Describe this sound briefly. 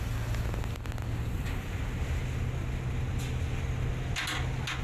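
Roll-on/roll-off ferry's engines running with a steady low drone heard from the open deck.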